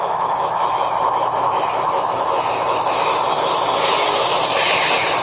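HO scale model steam train rolling past on the track: a steady clatter of small metal wheels on the rails, mixed with steam locomotive sounds from the Tsunami 2 sound decoder's speaker.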